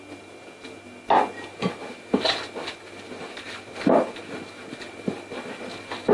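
Hands working flour and water into a dough in a glass bowl, soft handling with a few sharp knocks of hand and bowl against the glass and counter.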